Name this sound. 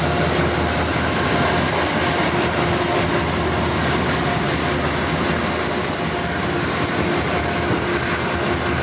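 train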